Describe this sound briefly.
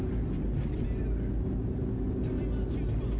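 Loud, steady engine and road rumble inside a moving van's cabin.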